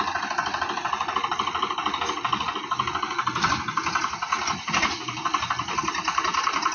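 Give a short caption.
Swaraj 735 FE tractor's three-cylinder diesel engine running under load as the tractor pushes through dense bushes.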